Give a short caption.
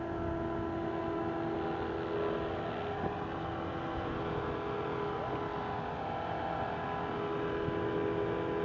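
RC model helicopter hovering low, its motor, gears and rotor making a steady whine that holds a nearly constant pitch, wavering only slightly as it adjusts its hover.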